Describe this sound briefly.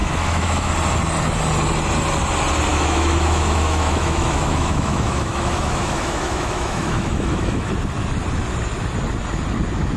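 Heavy truck engine running steadily.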